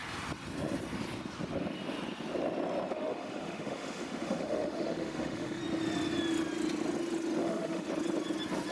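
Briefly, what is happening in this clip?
Claas Jaguar self-propelled forage harvester chopping grass from a windrow, its engine and cutterhead running steadily under load, with a tractor pulling the silage trailer alongside.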